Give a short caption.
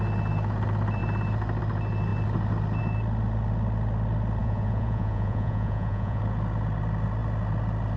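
Hitachi ZX35U-2 mini excavator's diesel engine running steadily.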